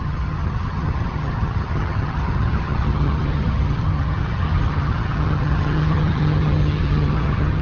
cologne, stadtgarten, soundmap Eingang Tor - cologne, stadtgarten, soundmap - eingang tor
stereofeldaufnahmen im september 07 mittags
project: klang raum garten/ sound in public spaces - in & outdoor nearfield recordings
stadtgarten park, eingang tor, 22 April 2008, 13:00